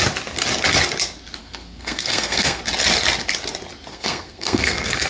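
Large Smartfood popcorn bag crinkling and crackling as it is pulled open and handled. The crackling comes in bursts, with a short quiet gap about one and a half seconds in.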